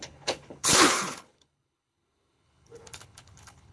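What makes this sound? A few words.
power drill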